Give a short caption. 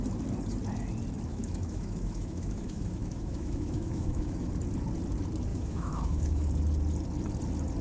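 Garden water fountain pouring a steady stream from its spout into the basin, a continuous trickling splash.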